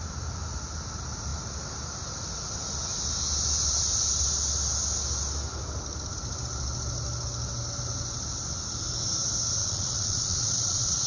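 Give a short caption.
A dense chorus of periodical cicadas buzzing from many insects in the bushes.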